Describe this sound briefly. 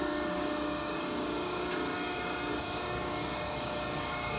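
Cincinnati 175-ton hydraulic press brake running: a steady mechanical hum with several steady tones from its hydraulic pump and drive motor, with no strokes or impacts.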